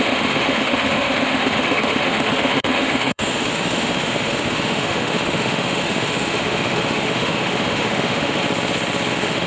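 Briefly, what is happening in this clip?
Power tiller engine driving a pulverizer as grain kernels are fed into its hopper: a steady mechanical running noise with a fine, even pulse.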